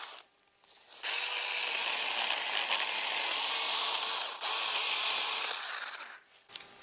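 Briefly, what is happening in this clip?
Ryobi P5452 8-inch battery-powered mini chainsaw running and cutting through the trunk of a sapling about 3 inches thick.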